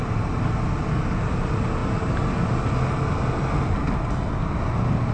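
Yamaha MT-07 motorcycle's parallel-twin engine running at a steady cruise, with road and wind rush.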